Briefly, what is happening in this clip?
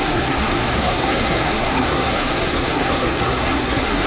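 Steady industrial noise of a steel plant's melt shop, an even rushing hiss.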